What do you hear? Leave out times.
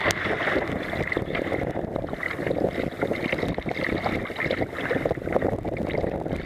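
Choppy seas washing and splashing over the deck of a Wilderness Systems Tempest 170 sea kayak, a steady loud rush of water. Spray and drops strike close to the microphone in frequent sharp taps, with some wind on the microphone.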